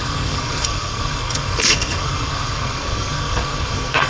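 Small scissors snipping sticker paper: one crisp snip about halfway through, with a few faint clicks around it, over a steady low room hum.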